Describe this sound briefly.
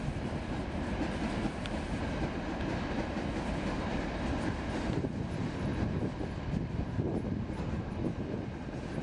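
Freight wagons of a slow mixed freight train rolling by: a steady rumble of steel wheels on the rails with a few sharper clicks.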